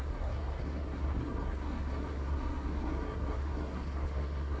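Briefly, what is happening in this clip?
Snowcat engine running steadily, heard from inside the cab: a constant deep drone with a few steady humming tones above it.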